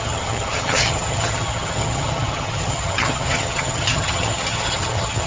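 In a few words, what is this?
insects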